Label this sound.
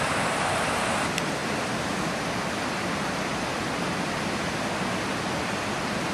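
ambient noise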